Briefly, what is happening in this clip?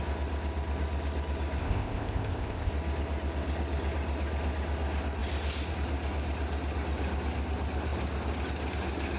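060-DA diesel locomotive with a Sulzer 12LDA28 engine idling with a steady deep drone.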